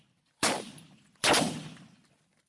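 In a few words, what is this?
gunshot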